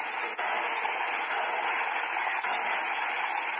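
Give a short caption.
River water rushing through a culvert whose mouth is partly blocked by a heap of piled rocks: a loud, steady rush.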